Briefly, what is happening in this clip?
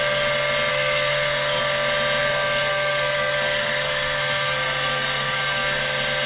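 Seagate ST-412 10 MB full-height MFM hard drive running steadily under a random-access seek test, its stepper-driven heads seeking continuously over the whine of a noisy, worn spindle.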